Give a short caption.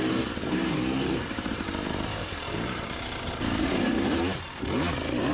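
Two-stroke KTM 300 TBI enduro dirt bike engine being ridden hard, revving up and down over and over.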